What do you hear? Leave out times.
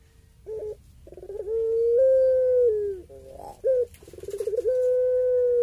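Puter pelung, a domestic ringneck dove of the long-voiced type, cooing.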